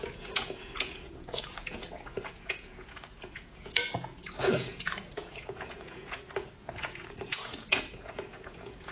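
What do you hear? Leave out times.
Close-miked eating sounds: a woman slurping chili-oil broth from a spoon and chewing boiled eggs, in irregular wet slurps and smacks that come in bunches, with the spoon now and then clinking on the bowl.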